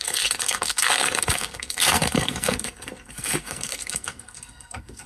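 Foil wrapper of a Topps Star Wars: The Last Jedi Series 2 trading card pack being torn open and crinkled by hand. It is loudest in the first three seconds, then fades to lighter crinkles.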